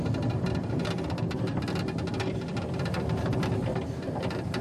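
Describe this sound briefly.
Small one-foot gauge steam locomotive moving slowly under steam: a steady hissing rumble with many irregular clicks and clanks of running gear and wheels on the track.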